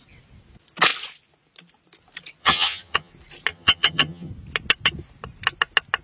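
Water splashing twice as hands work in muddy water at the bottom of a hand-dug well pit. Then a fast run of sharp clicks and splashes follows, about five a second, for roughly four seconds.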